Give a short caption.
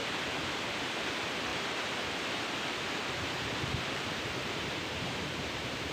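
Steady rush of water from the top of a waterfall.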